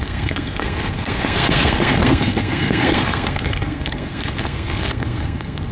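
Handling noise from a small spinning reel and rod held close by: a few light clicks and rustles, with a louder rustling thump about two seconds in.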